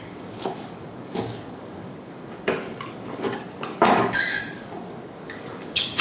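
A baby monkey giving a few short, high squeaks, spaced out, with soft knocks and clatter from chopped green peppers being handled in a bowl.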